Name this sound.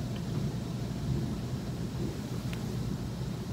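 knife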